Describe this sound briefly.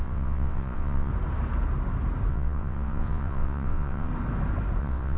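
Steady road noise of a car being driven, heard from inside the cabin: a continuous low rumble of tyres and engine.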